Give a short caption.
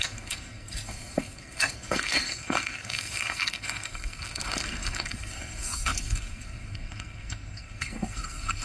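Footsteps in sandals scuffing and crunching on a gritty concrete slab and loose dirt, with scattered sharp taps and clicks.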